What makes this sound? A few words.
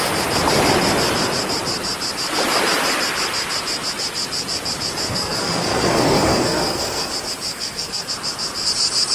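waves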